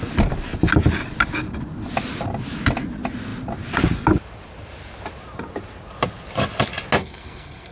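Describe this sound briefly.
Kitchen knife slicing ginger on a wooden cutting board.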